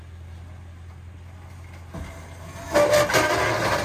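Toyota Tundra's engine running low and steady as the truck crawls up a rock ledge, then from about two seconds in a louder, rough scraping grind as the truck works against the rock.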